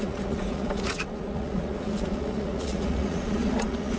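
Engine and road noise of the vehicle heard inside its cab as it pulls away from the border booth, a steady low hum that swells toward the end as it speeds up. A few light clicks come about a second in and near the end.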